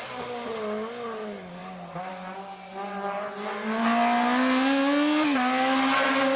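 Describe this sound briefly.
Two hillclimb race cars in turn, each accelerating hard uphill: the engine pitch climbs and drops at each quick upshift. The first car passes close by and fades away up the road.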